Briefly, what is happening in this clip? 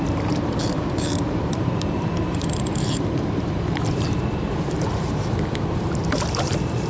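Hooked grass carp splashing and churning the water at the surface beside the landing net as it fights, with scattered sharper splashes.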